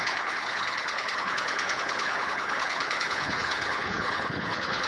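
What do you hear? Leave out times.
Weight-driven generator machine running loudly and steadily, a continuous mechanical clatter and drone.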